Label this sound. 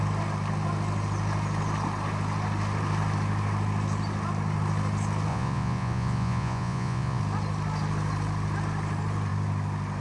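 boat engine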